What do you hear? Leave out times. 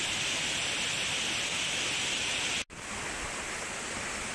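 Steady rush of a waterfall spilling over an old stepped stone dam.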